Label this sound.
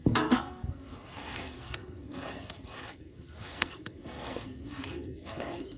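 stirring spatula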